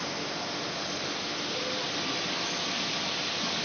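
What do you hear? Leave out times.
Steady factory-floor machinery noise from a beer-keg handling line, a constant hiss-like din with a faint hum.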